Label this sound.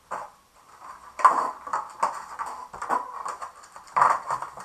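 plastic packaging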